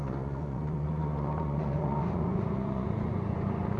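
A motor running steadily: a low hum with a faint whine that rises slightly in pitch about a second in.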